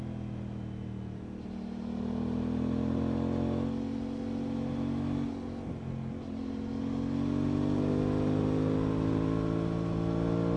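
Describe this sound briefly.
Aprilia Tuono 660's parallel-twin engine heard from on board while riding, with wind noise.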